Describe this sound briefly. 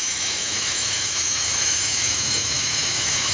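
Steel wheels of long SCT PQIY freight wagons squealing on a tight curve as the train rolls past. Several high-pitched tones overlap and waver, over a low rumble from the wagons.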